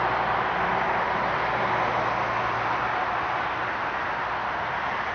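Steady distant city traffic noise: an even rushing hiss, with a low hum underneath that fades out about halfway through.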